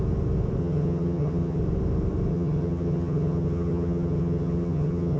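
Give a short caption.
Helicopter in flight, its engine and rotor heard from inside the cabin as a loud, steady drone with constant humming tones.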